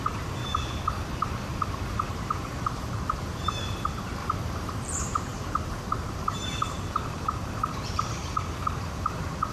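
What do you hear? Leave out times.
Woodland wildlife.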